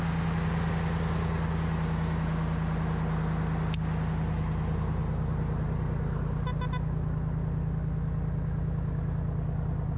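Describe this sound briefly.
Engine of a river cargo boat running steadily under way: a constant low drone.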